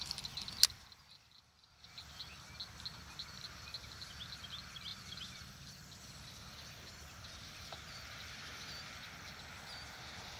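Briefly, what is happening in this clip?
Outdoor ambience: a steady low rumble with many short, high chirps from small animals.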